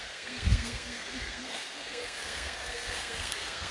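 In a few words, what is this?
wind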